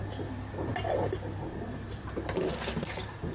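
A few light metallic clicks and clinks, bunched at about a second in and near the middle: a piston ring and a thin feeler gauge being handled against a Super Cub cylinder while the ring end gap is checked with a 0.1 mm gauge.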